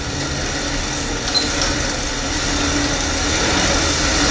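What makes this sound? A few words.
exercise bike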